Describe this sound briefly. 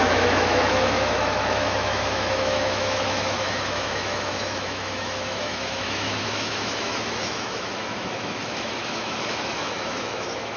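DC-class diesel-electric locomotive passing close by at low speed, hauling a train of passenger coaches.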